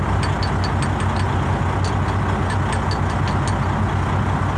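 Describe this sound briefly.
Heavy truck engine idling steadily, with a constant low hum.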